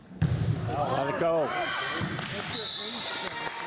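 A volleyball served with one sharp smack about half a second in, then spectators yelling and cheering excitedly through the rally, with a short high whistle near the end.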